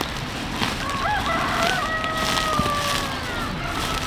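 A rooster crowing once: one long call that starts about a second in with a quick rise and fall, then holds and trails slowly downward until near the end.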